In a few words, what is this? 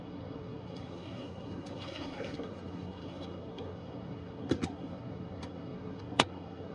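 pouring water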